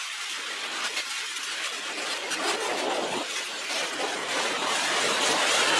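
A freight train rolling past on steel rails: a steady rush of wheel-on-rail noise with occasional sharp clicks, growing louder toward the end.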